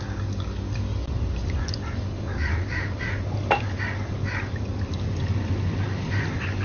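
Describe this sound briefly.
A metal spoon stirring wet cheese curds in a cotton cloth lined metal strainer, with two sharp clicks of the spoon on metal, over a steady low hum.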